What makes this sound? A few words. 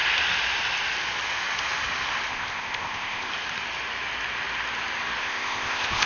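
rain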